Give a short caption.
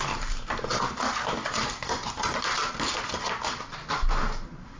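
Cardboard hobby box of Upper Deck hockey cards being opened and its foil-wrapped packs handled and torn open.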